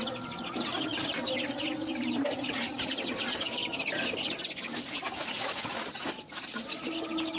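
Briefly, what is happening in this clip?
Young chicks peeping and chirping around the feet.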